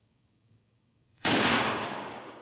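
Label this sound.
shotgun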